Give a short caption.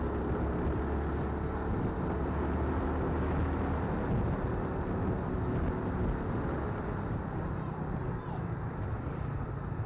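Motorcycle engine running steadily while climbing, with wind and road noise.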